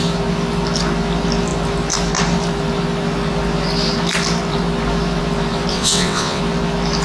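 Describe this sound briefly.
Close-miked chewing and biting on a mouthful of noodles, with a few sharp wet clicks, over a steady low hum.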